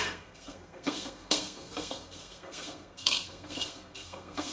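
Steel spoon stirring and scraping sesame and poppy seeds across a hot flat tawa griddle: a sharp clink of spoon on pan at the start, then a run of short scraping strokes.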